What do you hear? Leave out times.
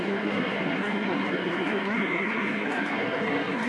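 Lionel Legacy O-gauge Union Pacific ES44 model train running: a steady diesel engine sound from the locomotives' sound system, mixed with the rumble and light clicking of freight cars rolling on the track.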